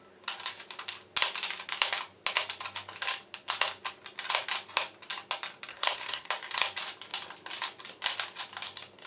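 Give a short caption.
Plastic lipstick tubes and liquid-lipstick bottles clicking and clacking against each other and a clear acrylic organizer tray as they are picked up and set back in rows. The taps come in quick irregular clusters.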